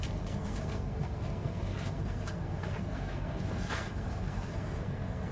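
A steady low hum runs throughout, with a few brief rustles and clicks of handling, the sharpest about four seconds in.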